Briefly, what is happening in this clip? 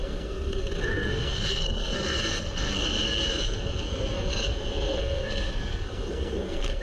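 Kawasaki KDX250 two-stroke single-cylinder dirt bike engine heard onboard while riding, its revs rising and falling as the rider works the throttle through the track.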